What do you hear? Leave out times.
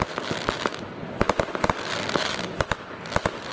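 Aerial fireworks bursting overhead in a dense, continuous crackle: many sharp pops and small bangs overlapping, with no pause.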